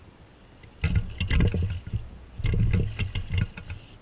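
A northern pike splashing and thrashing at the water's surface beside a small boat as it is released from a lip grip, in two bursts of splashing about a second apart.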